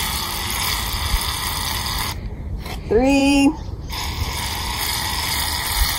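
Aerosol shaving cream can hissing as foam is sprayed into a measuring cup. The spray cuts out briefly twice around the middle, and a short hummed voice sound comes between the two breaks.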